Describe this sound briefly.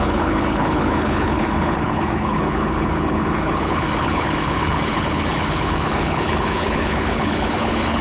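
Caterpillar excavator's diesel engine running steadily.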